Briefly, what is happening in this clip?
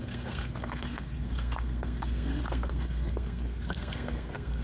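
A plastic candy pouch crinkling and rustling as it is picked up and turned over.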